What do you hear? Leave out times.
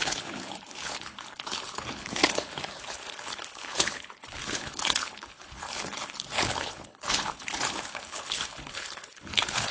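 Hands squeezing and kneading crunchy slime mixed with small beads: continuous irregular crackling, clicking and squishing.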